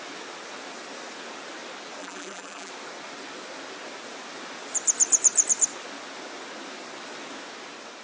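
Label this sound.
bird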